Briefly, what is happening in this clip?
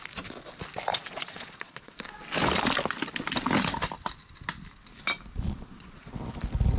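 Footsteps crunching through dry leaves, twigs and half-rotten rubbish.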